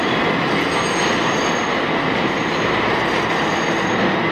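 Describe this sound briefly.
R160 subway train rolling slowly past over yard track: a steady rumble of wheels on rail with a low motor hum, and a thin high wheel squeal that comes and goes.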